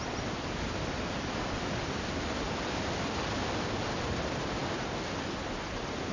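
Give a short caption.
Small waves breaking and washing over a shingle and rock beach, a steady rush of surf.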